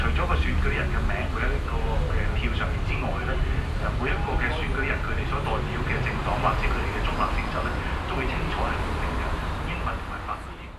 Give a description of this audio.
sounding advertisment radio at a chinese supermarket in china town, soundmap international, social ambiences/ listen to the people - in & outdoor nearfield recordings